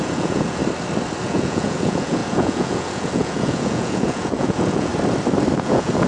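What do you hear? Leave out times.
Strong wind buffeting the microphone while riding, rising and falling in gusts, over a vehicle engine running steadily underneath.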